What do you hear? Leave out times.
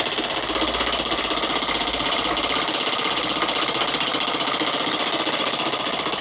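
Atomotor 107 toy electromagnet engine running on 3 V: its pivoting plate snaps to the single coil and is released as the breaker switches the power on and off, making a rapid, even clatter while the flywheels spin.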